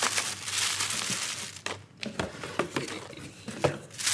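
Tissue paper crinkling and rustling as hands unfold it. It comes in stretches, with a brief lull about halfway through and a few light clicks, and the loudest rustle comes near the end.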